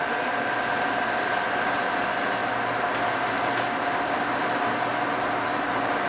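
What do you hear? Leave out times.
Cincinnati No. 5 vertical milling machine, with its 25 HP main motor, running under power: a steady mechanical whine with a few held pitches over a broad hum, level and unchanging throughout.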